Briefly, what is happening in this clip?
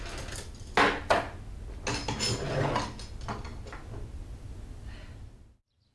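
Porcelain cup and lid clinking and knocking against each other and on a wooden table as they are handled.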